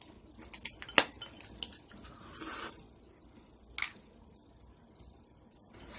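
King crab leg shells being cracked and snapped apart by hand: a cluster of sharp cracks and clicks about a second in, then single cracks a few seconds apart, with clinks of shell and cutlery against plates.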